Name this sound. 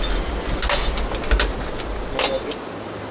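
firebox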